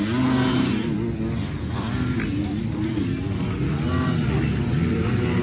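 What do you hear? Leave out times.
Several motocross bikes racing past on a dirt track. The engines rise and fall in pitch as they accelerate and back off, with no break throughout.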